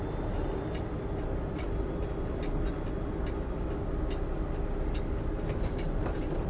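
A truck's indicator flasher clicking in a steady run of ticks, two or three a second, over the low drone of the semi's engine heard from inside the cab.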